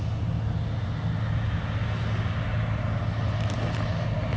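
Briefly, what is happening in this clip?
Claas Lexion 430 combine harvester running under load while harvesting maize with its corn header.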